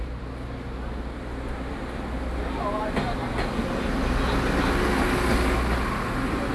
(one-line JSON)
{"title": "No., Shífēn St, Pingxi District, New Taipei City - Town streets", "date": "2012-11-13 15:23:00", "latitude": "25.04", "longitude": "121.78", "altitude": "180", "timezone": "Asia/Taipei"}